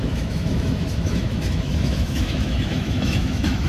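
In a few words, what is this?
freight train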